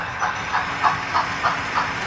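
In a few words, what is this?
model train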